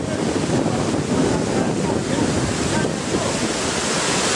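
Shallow, fast-flowing river rushing over rocks and rapids in a steady wash of noise, with wind buffeting the microphone.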